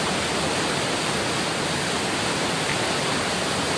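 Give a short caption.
Steady rush of white water from a mountain torrent running through a rocky gorge.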